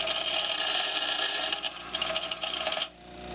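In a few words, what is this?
bench grinder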